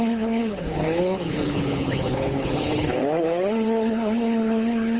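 Automatic cross scooter's small engine racing on a dirt track, heard from the rider's helmet: the revs climb, ease off about one and a half seconds in, sit lower for a moment, then climb again about three seconds in and hold a steady high pitch as the variator keeps the engine at full revs down the straight.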